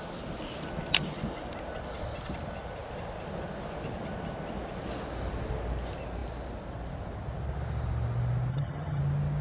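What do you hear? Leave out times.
Wind buffeting the microphone: a low, gusty rumble that swells and fades.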